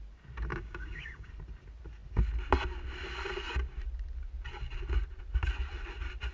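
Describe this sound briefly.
Handling noise from a camera mounted on a canoe being grabbed and turned around.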